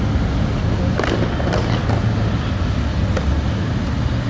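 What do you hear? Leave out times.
Skateboard wheels rolling on concrete with a steady low rumble, broken by several sharp clacks of the board striking the ground and a curb.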